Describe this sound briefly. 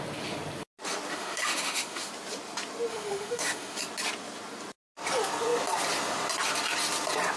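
Metal spatula stirring and scraping chicken wings in a simmering sauce in a nonstick frying pan, with many clicks and knocks of the utensil against the pan over a steady sizzle.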